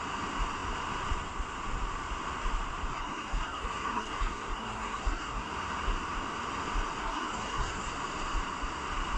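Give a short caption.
A small waterfall and creek rushing over boulders: a steady rush of water, with low bumps of wind buffeting the microphone.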